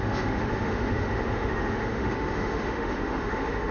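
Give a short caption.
Blackpool Railcoach 680 heard from inside the saloon while under way: a steady running rumble of the tram's wheels and motors.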